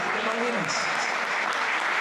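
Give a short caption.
Audience applauding steadily for a long stretch.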